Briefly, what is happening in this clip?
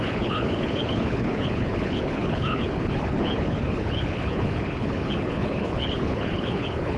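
Frogs calling at night.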